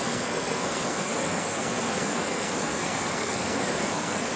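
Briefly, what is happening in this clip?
Floodwater of the Yeleru river rushing and churning in a loud, steady torrent, with a constant high hiss over it.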